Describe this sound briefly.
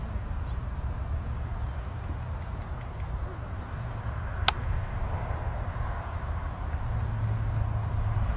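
Rural outdoor ambience: a steady high insect drone over a low rumble, broken by a few sharp clicks.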